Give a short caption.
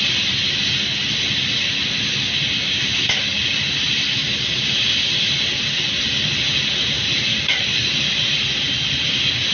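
Steady hiss of a paint spray gun coating underground pipes, with a low machine hum underneath and a few faint clicks.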